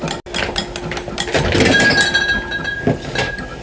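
Clinking and knocking of glass and containers being moved around in an open refrigerator, a series of short clinks with one item left ringing for about a second near the middle.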